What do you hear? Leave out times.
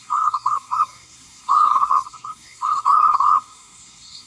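Zebra doves (local perkutut) cooing back and forth, several birds answering one another.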